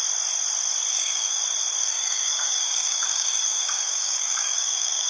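Steady, high-pitched chorus of insects trilling in the surrounding vegetation, several continuous tones layered together without a break.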